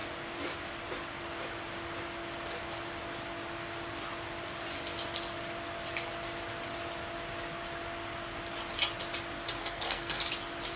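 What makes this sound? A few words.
cookie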